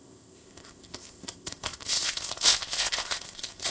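Foil wrapper of a Bowman baseball card pack being crinkled and torn open by hand. After a quiet first second come a few light crackles, then dense, loud crinkling from about halfway through.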